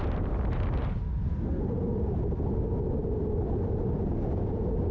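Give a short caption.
Wind buffeting the microphone of a body-mounted camera during a descent under an open parachute: a steady loud rumble with several brief surges of higher hiss.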